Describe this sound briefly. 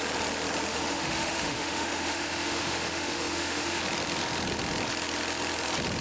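Racing rental kart's engine running hard, heard onboard, its pitch falling and rising as it slows for corners and accelerates again, over a steady rush of wind and road noise.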